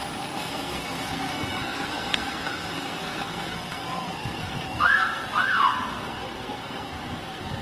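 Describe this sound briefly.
Mercedes Sprinter ambulance driving off with its engine running.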